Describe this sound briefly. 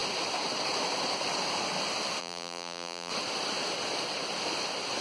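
Waterfall rushing, a steady roar of falling and splashing water.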